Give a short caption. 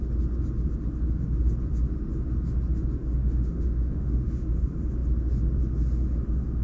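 Scottish Fold cat purring steadily while being scratched under the chin.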